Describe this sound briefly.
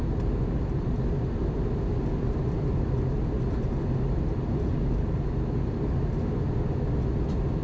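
Steady cabin noise inside an Airbus A220 in flight: an even, low rush of its Pratt & Whitney PW1500G geared turbofans and the airflow, with a faint steady whine running through it.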